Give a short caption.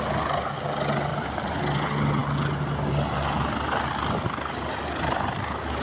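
Helicopter coming in to land close by, its rotors and engine running loud: a steady low drone of stacked tones under a dense rush of rotor noise.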